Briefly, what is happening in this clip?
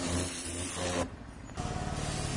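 Pressure washer running: its pump motor hums steadily while the jet of water hisses against the tyre and wheel arch.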